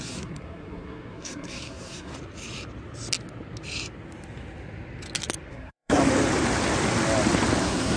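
Uni paint marker scratching in short strokes on rough concrete as a tag is drawn. About five and a half seconds in, after a cut, a steady, louder outdoor rushing noise takes over.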